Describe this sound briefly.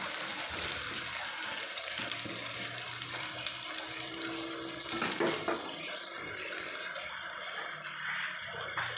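Sliced onions and garlic sizzling in hot oil in a wok: a steady, even hiss.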